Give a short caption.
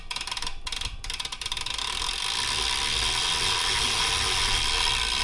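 Odyssey Antigram BMX cassette hub freewheeling, its pawls ratcheting in a fast clicking buzz.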